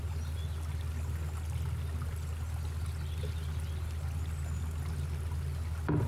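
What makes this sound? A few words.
glass jar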